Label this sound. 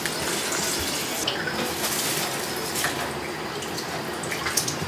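water tap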